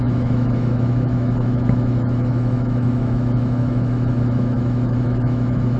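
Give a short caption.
Steady electrical mains hum.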